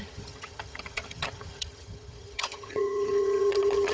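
Crystal singing bowl ringing with a steady, pure tone, struck with a mallet about three seconds in so that the ring jumps suddenly louder and carries on. Light clicks and taps come and go throughout.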